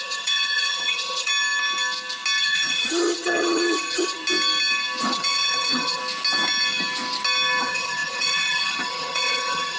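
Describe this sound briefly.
Steam locomotive.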